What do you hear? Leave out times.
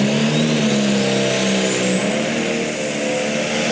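A supercharged pickup pulling truck runs at full throttle as it drags a weight-transfer sled, its engine pitch climbing and holding.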